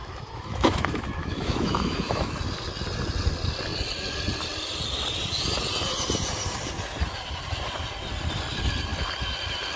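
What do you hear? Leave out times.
Traxxas TRX-4 RC crawler's electric drivetrain whirring as it drives, the pitch shifting with throttle, over a heavy, uneven rumble of wind on the microphone.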